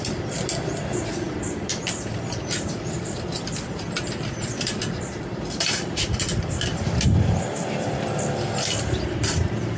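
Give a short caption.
Stainless steel rack parts and small bolts clinking and tapping against each other and the tiled floor as the rack is fitted together by hand: scattered, irregular metal clicks.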